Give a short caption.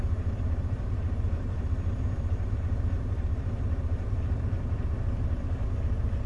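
Semi-truck's diesel engine idling with a steady low rumble that does not rise or fall.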